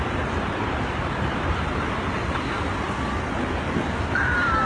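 Strong wind buffeting a phone microphone as a tornado passes: a steady, rough rumbling rush. Near the end a brief thin high tone sounds and falls slightly in pitch.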